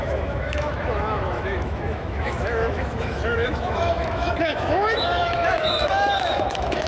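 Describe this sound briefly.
Players and onlookers shouting and calling out during a flag football play inside an air-supported sports dome.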